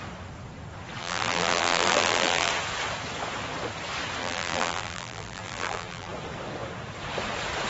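Sea waves breaking and washing up a sandy beach, swelling loudest about one and a half seconds in and building again near the end.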